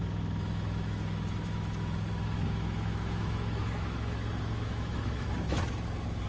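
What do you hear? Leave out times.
Engine and road noise heard from inside an open-sided auto-rickshaw as it drives: a steady, loud low rumble.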